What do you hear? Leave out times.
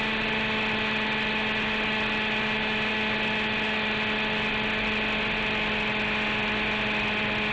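Zenoah G29RC two-stroke gas engine of a radio-controlled helicopter running steadily, heard up close from a camera mounted on board. It makes a constant buzzing drone that holds an almost unchanging pitch.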